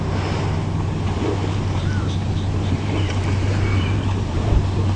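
Steady low hum with a constant hiss over it: the recording's background noise.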